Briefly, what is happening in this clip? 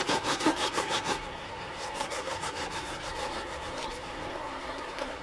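Peeled cassava root grated by hand on a tall metal box grater.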